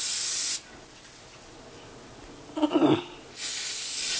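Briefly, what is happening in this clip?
Aerosol non-stick cooking spray hissing onto chicken drumsticks in a mesh air fryer basket.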